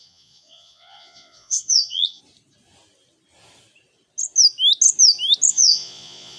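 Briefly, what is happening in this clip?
Cinereous tit (gelatik batu) singing. It gives sharp, high, downward-sweeping whistled notes.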